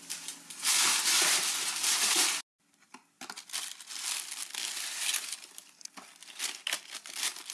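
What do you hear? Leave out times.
Tissue paper wrapping crinkling and rustling in irregular bursts as sneakers are handled in their shoebox.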